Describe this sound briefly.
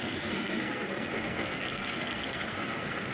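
Model freight train's wagons rolling past close by on the layout track: a steady rolling clatter of small metal wheels on rails that grows gradually louder.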